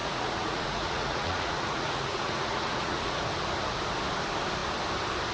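Waterfall plunging into a pool: a steady, unbroken rush of falling water.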